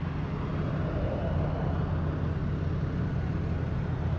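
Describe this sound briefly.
Steady low hum of an idling vehicle engine, unchanging in pitch, over a haze of outdoor background noise.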